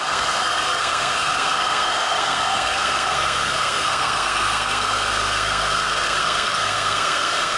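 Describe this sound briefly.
Hot air rework gun blowing steadily, a loud even rush of air with a faint steady whine, used to reflow SMD solder on a tablet's USB connector.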